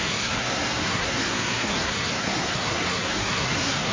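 Steady, even rushing of water, unchanging throughout.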